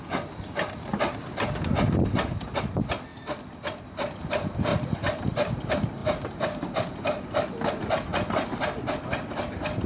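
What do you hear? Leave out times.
15-inch-gauge miniature steam locomotive, a model of an LNER O4, pulling a train away.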